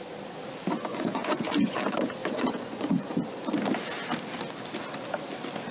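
Muskrat climbing out of the water onto wooden jetty boards: an irregular patter of small taps and scrabbles from its wet paws, from about half a second in until past the middle, then quieter.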